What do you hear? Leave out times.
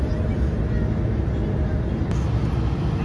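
Steady cabin noise of an Airbus A220 in flight: an even, low rush of engine and airflow noise heard from a passenger seat.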